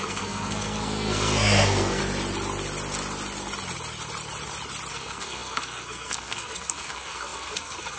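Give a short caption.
Steady trickle of flowing water.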